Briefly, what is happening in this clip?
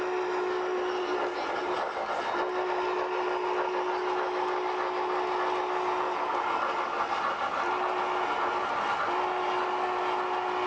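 O gauge model trains running on a layout, with the steady whir and rattle of wheels on track and a model locomotive's whistle sounding in long held blasts.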